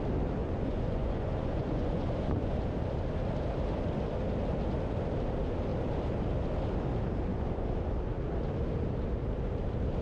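Steady road noise of a car driving: a low, even rumble of tyres and wind that holds constant without rises or breaks.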